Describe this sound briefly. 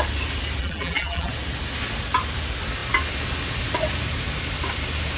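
Scattered light clicks from a cooking pot and utensils over a low steady hum.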